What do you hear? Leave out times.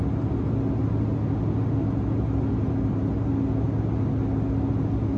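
Airliner cabin noise in cruise flight.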